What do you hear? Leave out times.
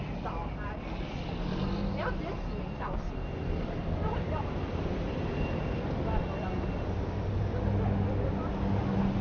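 City street traffic at an intersection: a steady rumble of car and scooter engines idling and pulling away, with faint snatches of passers-by talking.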